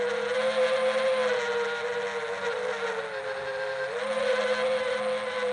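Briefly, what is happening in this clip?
Quadcopter's electric motors and propellers whining as it flies, the pitch rising and falling continuously with the throttle, over a hiss of rushing air.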